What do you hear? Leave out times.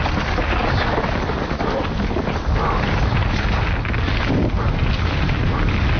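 A mountain bike descending a dirt forest trail at speed, heard from a helmet camera. Wind buffets the microphone with a continuous deep rumble, while the tyres and the rattling bike give a stream of small knocks and clatters over the rough ground.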